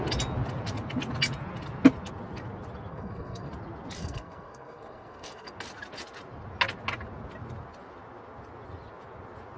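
Irregular metallic clicks and clinks of a hand wrench working the bolts that hold a turbocharger to its manifold. A low rumble fades away over the first four seconds or so.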